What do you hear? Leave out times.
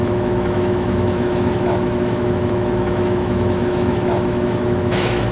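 Steady low hum of room tone with a few sharp clicks scattered through it.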